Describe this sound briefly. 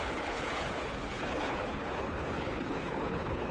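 Boeing 787-8 Dreamliner's jet engines in reverse thrust during the landing roll-out.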